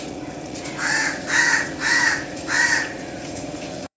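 A bird cawing four times in quick succession, each call about half a second long, over a steady low hum.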